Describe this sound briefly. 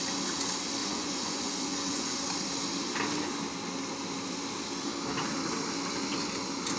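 JCB tracked excavator's diesel engine running steadily under digging load, with scattered clanks and knocks as the bucket works into broken rock.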